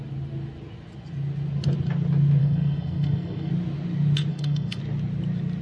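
Small metal utensils clinking against a miniature steel pan, once about one and a half seconds in and a quick few more about four seconds in, over a steady low hum.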